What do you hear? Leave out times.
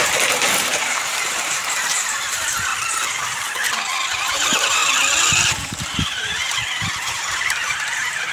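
Small electric motor and gearbox of a toy RC rock crawler whining as it tows a loaded trailer over gravel and dirt.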